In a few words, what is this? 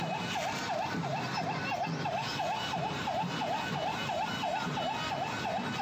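siren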